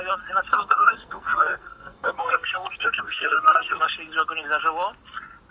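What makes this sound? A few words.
speech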